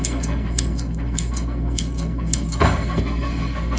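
Grooming scissors snipping through a toy poodle puppy's fur, with about ten quick, sharp snips at an uneven pace, followed by a dull knock about two and a half seconds in.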